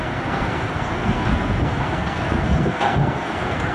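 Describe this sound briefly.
Heavy construction machinery running steadily: a crawler-mounted rotary drilling rig's diesel engine and hydraulics.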